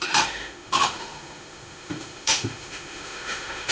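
Metal lid being set onto a small metal cooking pot: a few short, light metallic clinks spread over the few seconds as it is fitted around a thermometer probe.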